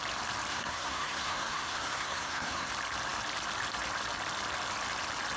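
Meat and kohlrabi stew simmering in a pan, a steady bubbling sizzle, with a few faint ticks of a spatula.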